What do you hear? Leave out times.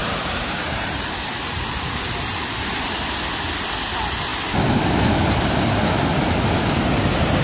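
Water rushing over and through the wooden gates of a canal lock as the lock chamber fills, a steady heavy splashing of falling water.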